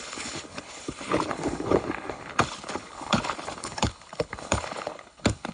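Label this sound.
pickaxe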